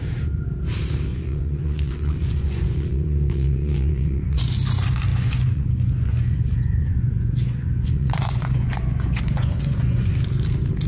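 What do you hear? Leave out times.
Plastic toy shovel scraping up gravel and tipping stones into the plastic bed of a toy dump truck: scattered crunches and sharp clicks of stones over a steady low rumble.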